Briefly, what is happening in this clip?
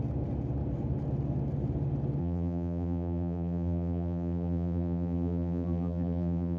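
Heavy truck's diesel engine and road noise heard from inside the cab while driving, a steady drone.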